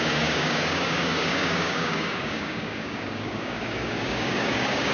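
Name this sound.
quad engines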